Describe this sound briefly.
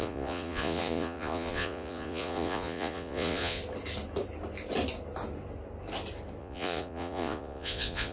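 Irregular clicks, knocks and rattles inside a car jolting up a rough dirt road, over a low steady hum from the moving vehicle.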